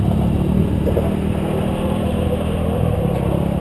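A quad's engine idling steadily at low revs.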